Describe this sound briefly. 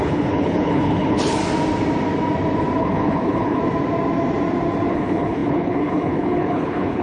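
Chennai suburban electric multiple-unit train running out along the platform and moving away: a steady rumble with a held whining tone, slowly fading.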